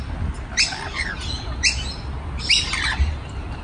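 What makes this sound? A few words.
lorikeet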